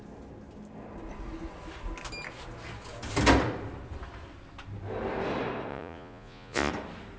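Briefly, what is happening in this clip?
1929 ASEA traction freight elevator, modernised by Stockholms Hiss-service, on a ride.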